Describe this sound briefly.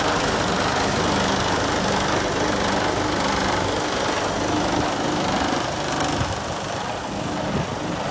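Mercedes-Benz Actros 2545 tractor unit's straight-six diesel engine idling steadily.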